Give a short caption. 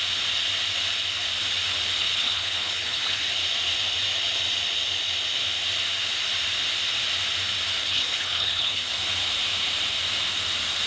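Steady rush of air over a PIK-20 glider in gliding flight, heard as wind on the outside-mounted camera's microphone: a constant hiss with a low rumble underneath.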